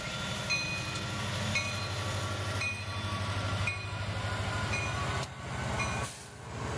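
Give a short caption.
Freight train passing.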